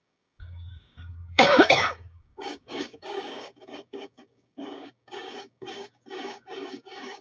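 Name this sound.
bath bomb mold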